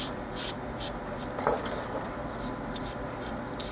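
Small paintbrush stroking red paint onto a paper miniature baking pan: a quick, irregular run of faint scratchy brush strokes, with a soft tap about halfway through.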